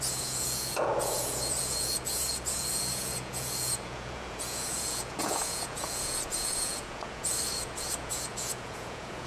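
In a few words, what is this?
spray paint can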